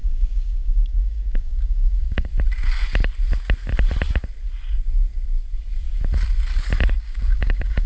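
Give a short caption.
Skiing downhill: wind buffets the camera's microphone in a heavy, constant low rumble, with frequent short scrapes and clicks from the skis on the snow.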